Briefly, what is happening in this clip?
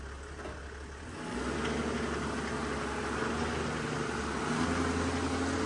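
Toyota Land Cruiser's engine heard from inside the cabin.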